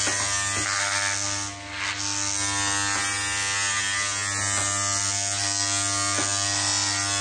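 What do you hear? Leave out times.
Corded electric hair clippers with a guide comb buzzing steadily as they are run through short hair, with a few brief clicks from handling.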